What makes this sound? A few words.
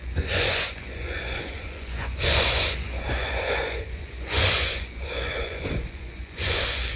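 breathing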